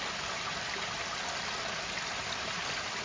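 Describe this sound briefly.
Steady rush of water from a small waterfall cascading over rock into a pool.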